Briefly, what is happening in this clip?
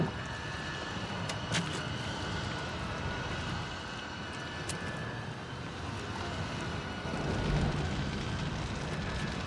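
Gasoline catching fire around a wooden rowboat.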